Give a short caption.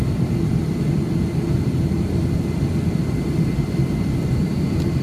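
Steady low roar of a jet airliner's cabin on approach to landing: engine and airflow noise heard from a window seat, with a faint steady high whine.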